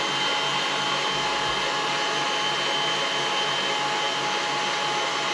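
Electric mixer running steadily at speed, whipping a hot sugar-syrup and gelatin candy mixture, with a steady high-pitched motor whine over the whirr.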